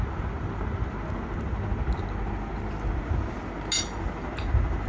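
Low rumble of a phone being handled, with a few faint clicks and one sharp click about four seconds in.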